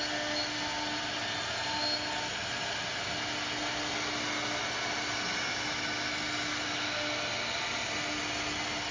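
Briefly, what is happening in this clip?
CNC router spindle carving a floral relief into a wooden panel with a rotary bit. It runs steadily, a whine from the spindle over the noise of the bit cutting through the wood.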